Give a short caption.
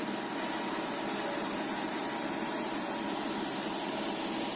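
Diesel engine of an Ajax Fiori Argo 2000 self-loading concrete mixer running.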